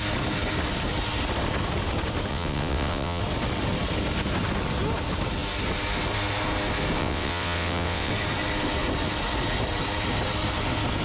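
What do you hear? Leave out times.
Derny pacing motorbike's engine running steadily just ahead, mixed with heavy wind rush on the microphone at racing speed.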